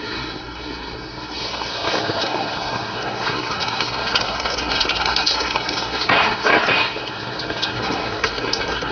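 Hot oil sizzling and crackling as breaded halibut deep-fries, growing louder about one and a half seconds in, with a few sharper pops near the middle.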